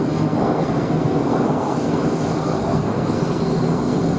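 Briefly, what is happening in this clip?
Double-stack freight train running, heard from the deck of a well car: a steady loud rumble of wheels on rail.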